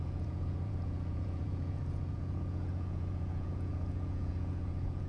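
A fishing boat's engine running steadily: a low, even drone that holds the same pitch and loudness throughout.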